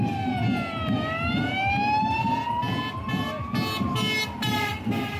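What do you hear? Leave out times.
Police car siren wailing slowly up and down, rising, falling, rising again and falling.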